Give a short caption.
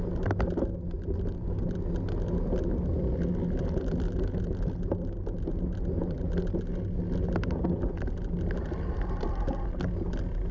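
A cyclocross bike ridden hard over rough off-road ground: a steady low rumble from the tyres and frame, with frequent clicks and knocks as it jolts over bumps.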